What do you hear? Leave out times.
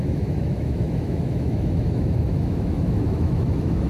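Heavy storm-driven ocean surf breaking onto a sandy beach: a steady low rumble of crashing waves with the hiss of foam washing up the sand.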